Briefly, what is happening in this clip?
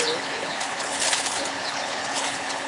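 Light clicks and taps of cutlery and dishes at a meal, scattered irregularly over a faint steady hum.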